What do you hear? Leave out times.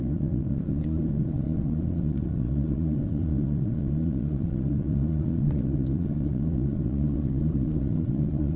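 Steady low rumble of a Boeing 767-300 airliner heard inside the passenger cabin: engine and airflow noise.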